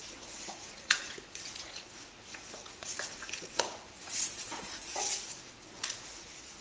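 A Doberman and a kitten play-wrestling: soft, irregular snuffling and mouthing sounds from the dog nosing at the kitten, coming about once a second, with one sharp click about a second in.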